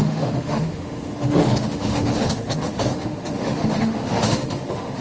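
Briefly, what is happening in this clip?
Excavator's diesel engine working under load while its steel bucket scrapes and knocks against stones and soil as it digs a trench, with repeated sharp clanks over the engine hum.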